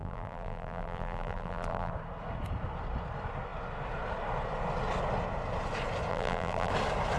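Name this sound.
steam locomotive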